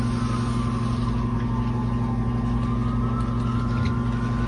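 Steady low mechanical hum, with a faint higher tone that slowly falls and then rises again.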